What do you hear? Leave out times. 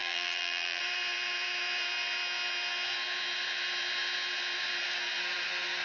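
CNC milling machine spindle running with a fine pointed bit cutting into a hard drive platter: a steady whine over the hiss of the cut.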